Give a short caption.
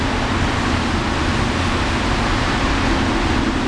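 Airbus A380-841 with four Rolls-Royce Trent 970 turbofans passing on its landing approach.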